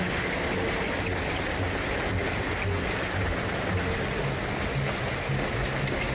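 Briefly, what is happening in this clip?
Steady rain falling on garden foliage, an even hiss with scattered individual drop ticks.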